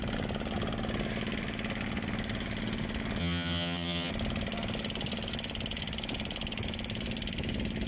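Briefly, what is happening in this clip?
Motorboat engine running steadily with an even low hum, under a constant hiss.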